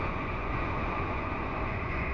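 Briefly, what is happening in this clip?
Honda NC750X's parallel-twin engine running as the motorcycle pulls away and gathers speed, with a rushing road noise that builds steadily as it goes faster.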